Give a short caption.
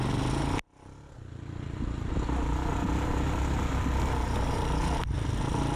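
ATV (quad bike) engine running under way, loud and steady.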